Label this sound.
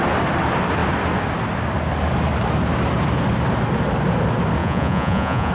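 rushing noise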